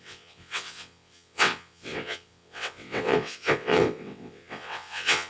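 Handling noise from a hard plastic tool case and a paper instruction sheet: a string of irregular clicks, taps and paper rustles, with sharper knocks about one and a half seconds in, near the middle and near the end.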